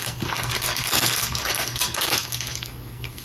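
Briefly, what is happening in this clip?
Small clear plastic bag crinkling in the fingers as it is worked open to take out a badge.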